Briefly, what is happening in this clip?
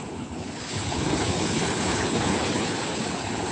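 Sea waves breaking and washing up the shore in slow surges.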